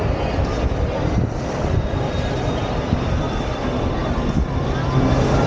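Shopping-mall walking ambience: a steady low rumble with hiss on the camera's microphones. A faint low hum joins about four and a half seconds in.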